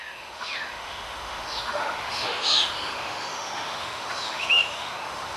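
Several birds chirping and calling over a steady hiss, fading in at the start.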